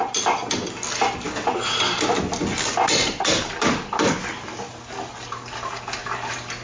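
Metal hand tools clinking and knocking irregularly against the brake caliper and wheel hub of a car's front wheel as its bolts are loosened, with a run of louder knocks around the middle.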